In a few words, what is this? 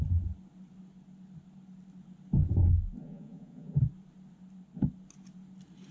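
tool handling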